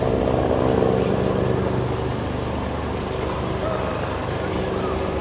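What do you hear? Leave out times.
Outdoor city-park background: a steady low engine-like hum under faint distant voices.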